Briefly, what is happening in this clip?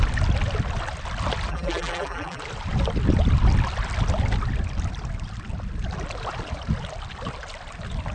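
Rushing water of the Dunajec river.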